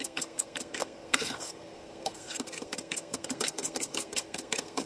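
A fork whisking batter in a metal bowl: rapid, irregular clinks of the tines against the bowl. A steady low hum runs underneath.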